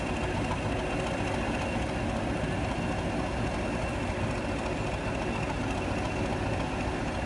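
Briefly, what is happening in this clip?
Class 20 diesel locomotive's English Electric engine running, a steady drone with a high whistle over it.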